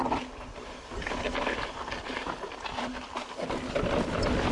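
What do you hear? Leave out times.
Mountain bike descending a steep, rocky trail: tyres rumbling over rock with a run of knocks and rattles from the bike, and wind buffeting the camera microphone.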